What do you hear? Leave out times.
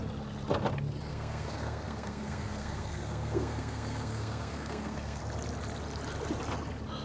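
Outboard motor running steadily at slow trolling speed, a low even hum.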